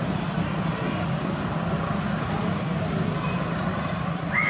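Steady low mechanical hum over outdoor background noise. About four and a half seconds in, a brief high-pitched squeak.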